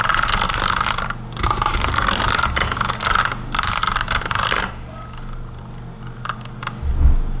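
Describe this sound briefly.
Fast touch typing on a Redragon Kumara K552 mechanical keyboard with lubed Outemu Red linear switches.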